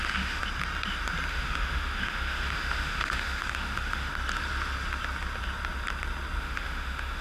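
Motorcycle idling in stopped traffic in the rain, a low steady hum under a steady hiss, with scattered sharp ticks of raindrops hitting the helmet and camera.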